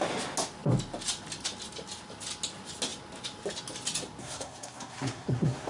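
Two cats play-fighting on a bed: scattered knocks, taps and rustling from their scuffling, with one loud thump about half a second in.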